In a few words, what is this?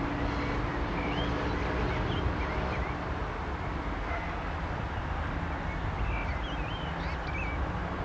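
jet engine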